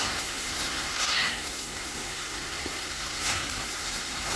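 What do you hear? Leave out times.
Vegetable noodles being stirred and tossed in a hot metal kadai, with a steady low sizzle and a few louder strokes of the utensil against the pan.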